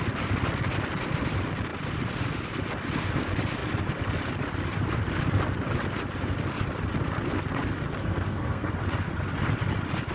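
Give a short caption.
Steady wind and road noise from a vehicle driving at speed on a highway, with wind rushing over the microphone.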